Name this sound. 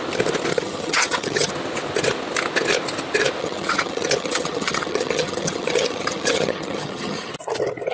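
water pouring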